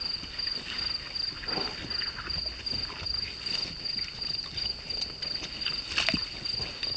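Wild boar walking and rooting through dry leaf litter, with short rustles and crunches and one louder crackle a little after five and a half seconds in, over the steady, fast, even chirping of a night insect.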